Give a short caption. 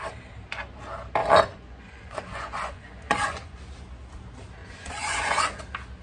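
Hand food preparation for a salad: irregular knocks and rasping scrapes on a kitchen work surface.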